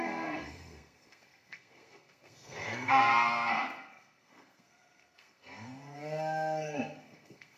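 Young cattle mooing: three long calls of about a second and a half each, the first already under way at the start and the middle one the loudest.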